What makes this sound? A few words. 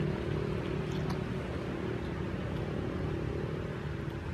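engine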